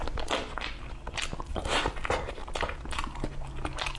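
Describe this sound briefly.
Close-miked mouth sounds of a person eating a soft-serve ice cream cone: irregular wet bites and chews into the ice cream.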